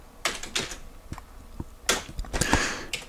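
Computer keyboard being typed on: faint, scattered keystrokes with short pauses between them.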